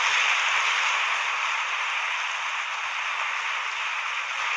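Applause from a large audience: dense, steady clapping that starts right after a pause in the speech and eases slightly near the end.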